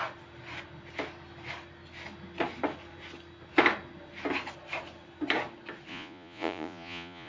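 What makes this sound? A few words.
spatula stirring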